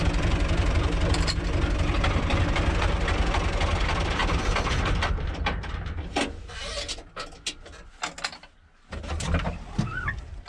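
Universal 445 DT tractor's four-cylinder diesel engine running steadily, heard from inside the cab, then shut off about halfway through. After it stops come scattered metal knocks and clunks from the cab door and its fittings.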